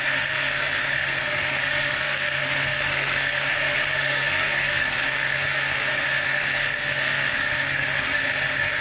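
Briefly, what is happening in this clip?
Helicopter in flight: steady engine and rotor noise with a constant high whine running over it.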